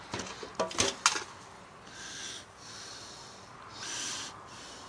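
A quick run of sharp clicks and clacks in the first second and a half as the small metal over-temperature switch (KSD301 thermostat) and the cordless drill are handled right after drilling out its rivet, then two soft breaths.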